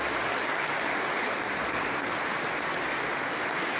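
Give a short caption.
A congregation applauding in a church: dense, steady clapping that begins as the speech ends.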